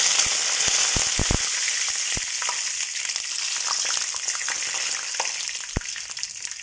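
Fresh curry leaves hitting hot oil during the tempering of mustard seeds and dried red chillies: a loud sizzle that bursts in the moment they go in and slowly dies down, with scattered pops and crackles.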